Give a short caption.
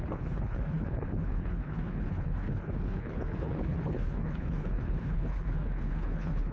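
Steady rumble of a blokart under way on tarmac: its small tyres rolling over the rough surface and wind on the microphone, with scattered knocks and rattles from the kart.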